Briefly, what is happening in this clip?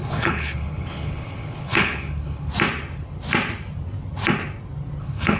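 Kitchen knife chopping peeled luffa on a wooden cutting board.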